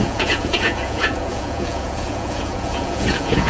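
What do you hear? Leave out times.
Metal spatula scraping and clanking against a steel wok as fried rice is stir-fried, in several short runs of quick strokes, over a steady low hum.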